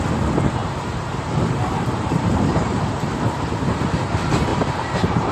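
Passenger train in motion, heard from inside the coach by an open window: a steady rumble of wheels on the track, with a few faint clicks near the end.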